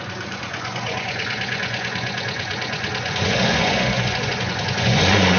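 Lada engine idling with its pistons installed backwards, running steadily with a fine fast ticking, getting louder about halfway through and again near the end. The mechanic feels it has developed a minor rumbly noise.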